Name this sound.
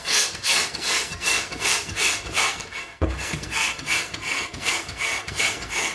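balloon pump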